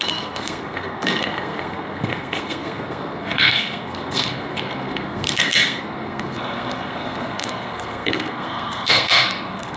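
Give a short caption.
Walnut shells cracking in bare hands, with shells and nuts clicking on clay dishes: scattered sharp clicks and short crackling crunches.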